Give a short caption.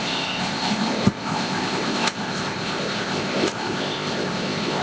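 Steady mechanical hum with even background noise and faint voices.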